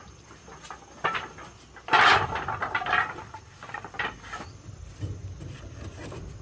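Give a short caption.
Irregular clattering and knocking of hard objects being handled, some strikes sharp and ringing.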